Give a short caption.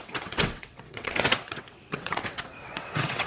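Crunchy snack being chewed close to the microphone: dense, irregular crackling clicks.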